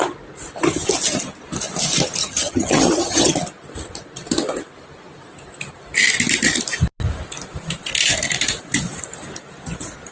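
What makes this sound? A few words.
slate pencil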